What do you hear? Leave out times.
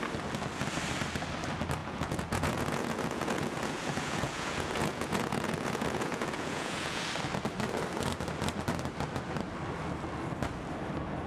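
Finale barrage of aerial firework shells bursting without a break, many bangs overlapping.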